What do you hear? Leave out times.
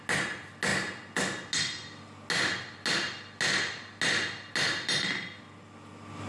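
Hand hammer forging hot steel for a small knife on an anvil.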